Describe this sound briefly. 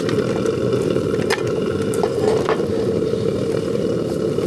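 Steady low rush of a gas stove burner heating a non-stick frying pan of batter.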